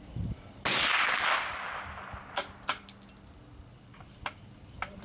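A single shot from a CZ 452 bolt-action .22 LR rifle about half a second in, its report ringing out and dying away over about a second. It is followed by a string of sharp metallic clicks as the bolt is worked.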